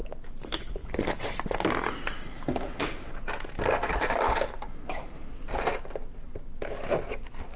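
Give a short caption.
Rustling and crinkling of packaging with irregular light clicks and scrapes as plastic miniature sprues and their box are handled.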